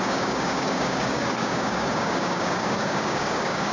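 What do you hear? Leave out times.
Steady heavy rain falling on leafy trees, an even hiss of rainfall.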